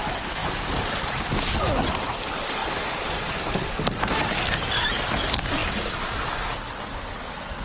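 Wind buffeting the camera microphone, with rustling of rain gear and bare twigs against the camera and a few sharp knocks, as a person steps out of a canoe onto a log.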